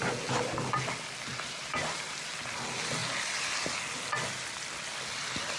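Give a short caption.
Lobster pieces and sliced vegetables sizzling in a hot pan while being stirred with a wooden spatula, with a few sharp knocks of the spatula against the pan.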